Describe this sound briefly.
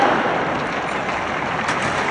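Starting gun for a 100 m hurdles race.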